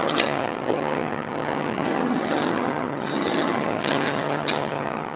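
Chalk scraping faintly on a blackboard in short drawing strokes, with a thin high squeak about a second in.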